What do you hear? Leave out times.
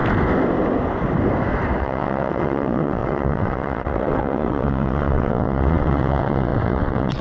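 Whitewater rapids of a steep mountain creek rushing loudly around and under a kayak running them, a steady, dense rush of water.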